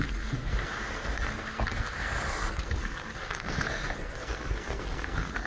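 Hockey skate blades scraping and carving on natural pond ice, with wind buffeting the microphone and scattered sharp clicks of sticks striking the puck and ice.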